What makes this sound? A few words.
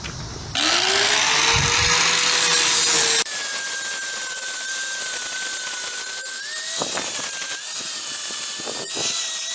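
angle grinder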